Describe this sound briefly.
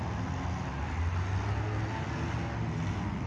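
The engines of several compact demolition derby cars running and revving loudly together, in a continuous din.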